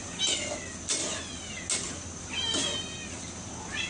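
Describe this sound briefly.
A cat meowing several times in short, arching cries, with a few sharp clicks in between.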